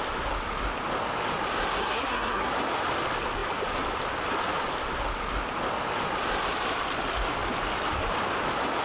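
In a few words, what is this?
hull wash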